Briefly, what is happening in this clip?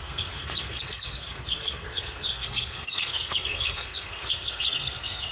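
Baby chicks peeping.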